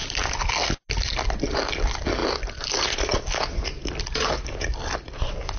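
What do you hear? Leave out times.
Close-miked ASMR eating: biting into and chewing a grilled tortilla wrap, with many crunchy bites and mouth sounds.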